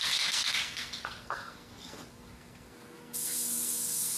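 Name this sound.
spray can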